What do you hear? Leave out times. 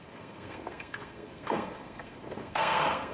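Door trim being pressed into place on the mirror corner of a car door. A few faint clicks.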